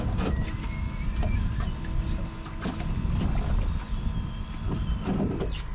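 Power-Pole shallow-water anchors being deployed from the boat: a faint mechanical whine over a steady low rumble, with a few small clicks.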